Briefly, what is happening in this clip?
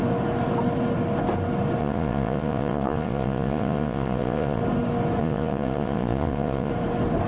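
Electric train running at steady speed, heard from inside its leading cab: a constant hum from the traction equipment over the rumble of wheels on rail, with a few faint clicks.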